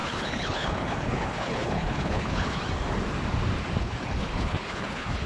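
Steady rush of turbulent water churning out below a spillway.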